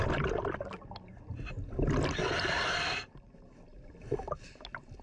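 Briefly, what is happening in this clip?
A scuba diver breathing through a regulator underwater.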